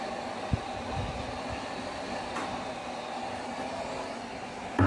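Handheld heat gun's blower running steadily while it warms a phone's back cover to soften the adhesive. A sharp knock about four and a half seconds in, and a lighter tap near the start.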